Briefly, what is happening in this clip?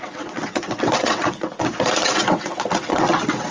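Scissors cutting along the seam of a cardboard shipping box.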